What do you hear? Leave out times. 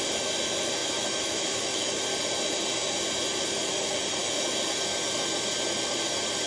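An electric blower running steadily, pushing air through a hose into a large inflatable as it fills. It makes an even rushing whine with a few faint high tones held steady.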